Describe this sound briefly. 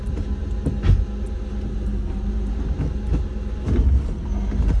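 Daewoo Matiz engine idling steadily, with scattered light clicks and knocks over it.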